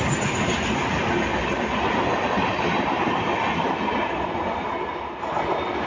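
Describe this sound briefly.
Express train of red LHB passenger coaches running through at speed.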